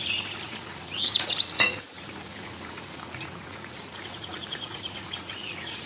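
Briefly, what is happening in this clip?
Small birds chirping and trilling in quick, high phrases over the cooking.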